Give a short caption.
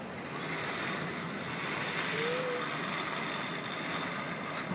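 Zip-line trolley pulleys rolling along a steel cable.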